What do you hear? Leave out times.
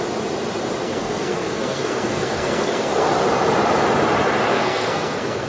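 Ocean surf.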